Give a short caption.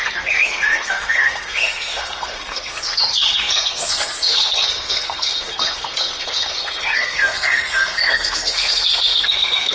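Songbirds singing.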